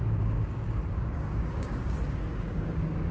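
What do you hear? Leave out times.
Steady low hum and general room noise of a large shop floor, with a few faint clicks.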